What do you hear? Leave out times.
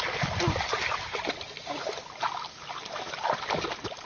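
Shallow muddy water sloshing and splashing irregularly as a person wades and moves their hands through it.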